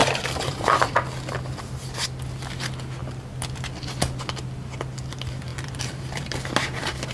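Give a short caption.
Crinkling and rustling of clear plastic zip pouches and paper bills as cash-envelope binder pages are handled and turned, with scattered short clicks.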